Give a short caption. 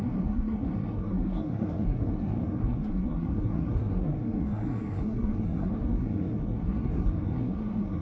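Airbus A330-300 cabin noise during descent on approach: the steady low rumble of airflow and the turbofan engines heard from a window seat over the wing, with a faint steady whine above it.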